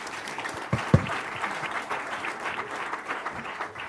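Audience applauding, many hands clapping at once, dying down near the end. A couple of low thumps about a second in.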